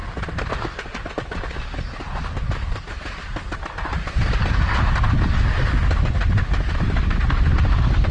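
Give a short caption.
Skis scraping and hissing over soft spring snow while being towed uphill on a T-bar, with a crackly texture throughout.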